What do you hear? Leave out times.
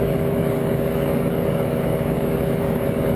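Flanders Paramotor Silent Twin Trike's engine and propeller running steadily in flight, a constant drone with rushing noise over it.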